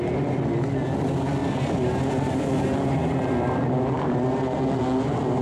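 Racing jet skis' engines running at high revs out on the water, a steady, slightly wavering drone.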